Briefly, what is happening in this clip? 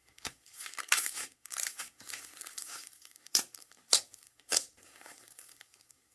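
Hands squishing, stretching and pressing a large mass of sticky slime studded with foam beads, giving rapid sticky crackles and pops.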